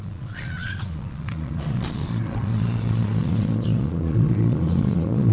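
A cat gives a short meow a little under a second in, over a steady low rumble, with scattered small clicks.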